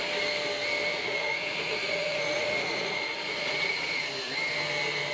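Numatic Quick cordless stick vacuum with its motorised floor head running on its normal (low) setting while being pushed over thick plush carpet: a steady high motor whine over a rush of air. Near the end the whine falls away and the sound cuts off as the machine is switched off.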